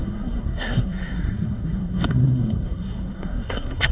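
Steady low road and engine rumble heard inside a moving car's cabin, with a few light clicks and knocks.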